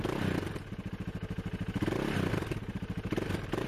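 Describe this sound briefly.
KTM 640 LC4 single-cylinder four-stroke engine idling with a few short throttle blips, its silencer removed so it runs on the bare header pipe.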